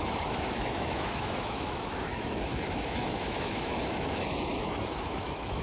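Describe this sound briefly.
Sea surf churning and washing over itself in a steady rush of foamy, broken water, with wind buffeting the microphone.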